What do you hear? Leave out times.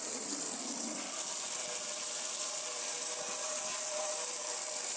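Pressure washer spraying a jet of water onto a metal gas grill: a steady loud hiss and spatter with a steady underlying whine.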